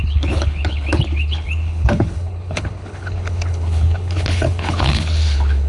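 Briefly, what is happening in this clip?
Scraping, rustling and irregular clicks and knocks as fingers work a small debris-clogged fine mesh screen out of a plastic rain-gutter downspout outlet, over a steady low rumble.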